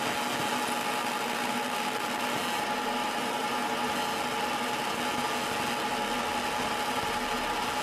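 EM Smart Basic 1 20 W fibre laser engraver running while it engraves lettering into a metal lathe change gear: a steady mechanical hum with several constant tones over a light hiss.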